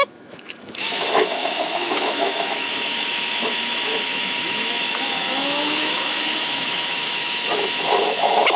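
Electric heat gun blowing hot air in a steady hiss, switched on about half a second in, shrinking heat-shrink tubing over a soldered wire splice.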